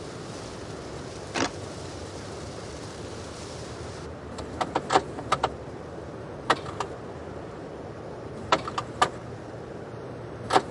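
Ignition key turned over and over in a Claas Dominator combine harvester's switch: sharp short clicks in small groups every couple of seconds, with no engine turning or catching, because the combine won't start.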